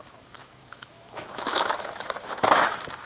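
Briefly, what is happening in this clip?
A person drinking from a plastic bottle: a few short noisy slurps and crinkles of the plastic.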